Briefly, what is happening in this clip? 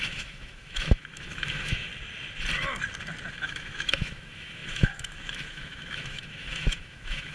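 Mountain bike rolling fast down a loose gravel and slate trail: tyres crunching over stones, the bike rattling and clattering, with frequent sharp knocks from rocks and bumps that cluster in several rough stretches. Wind buffets the helmet camera's microphone.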